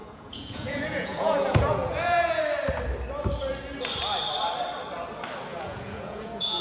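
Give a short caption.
Indoor volleyball play: players' voices calling out in a reverberant gym, with the ball hitting hands and floor at intervals.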